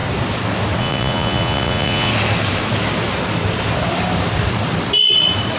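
A vehicle horn honks once, briefly and loudly, near the end, over a steady background of low traffic noise.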